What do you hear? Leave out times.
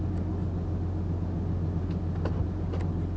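Steady low drone of a boat's engine, with a few faint clicks.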